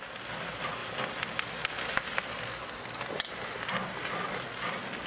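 Chicken wings sizzling over the open flames of a mesquite lump charcoal fire in a kamado grill, a steady hiss with sharp crackles and pops scattered throughout.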